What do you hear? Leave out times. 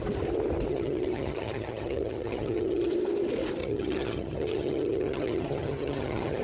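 White pigeons in a wire cage cooing continuously in low, wavering, rolling calls, with faint clicks and rustles of tablets and a small plastic bag being handled.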